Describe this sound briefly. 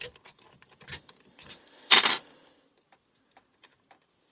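Small metallic clicks and rattles of a key and lock picks being worked at a Master Lock No. 3 laminated-steel padlock, resetting it between picking tries.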